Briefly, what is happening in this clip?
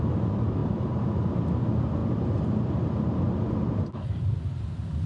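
Steady low road rumble of a car driving along a highway.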